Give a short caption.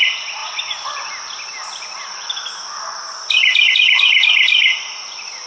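Wild birds calling.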